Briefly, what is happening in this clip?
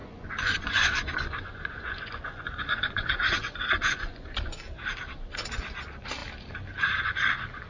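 Sunflower seeds rattling and scraping against the stone slab as chipmunks scrabble through the seed pile, in irregular clicking bursts.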